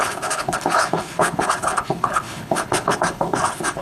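Felt-tip marker writing on paper: a quick, uneven run of short scratchy strokes as letters are written out.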